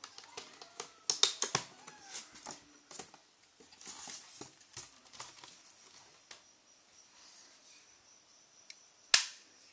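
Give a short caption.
Handling noises from unpacking a plastic airsoft M4 rifle and its accessories.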